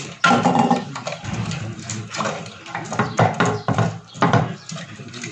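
Wooden spoon stirring a bubbling carob and caramel liquid in a stainless-steel pot, knocking against the pot several times.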